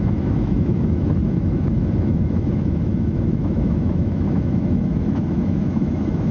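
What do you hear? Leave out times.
Cabin noise of a Boeing 737-800 on final approach: the steady low rumble of the CFM56 engines and airflow.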